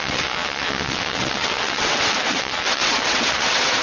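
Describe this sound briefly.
Loud, steady rushing noise of wind buffeting the microphone, mixed with fast-flowing river water.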